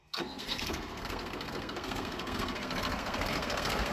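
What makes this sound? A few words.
tractor engine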